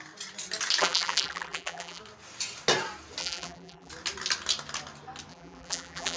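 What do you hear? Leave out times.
Aerosol spray-paint can being handled and shaken, its mixing ball rattling in rapid clicks, with a couple of louder knocks.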